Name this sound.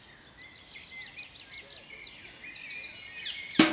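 birds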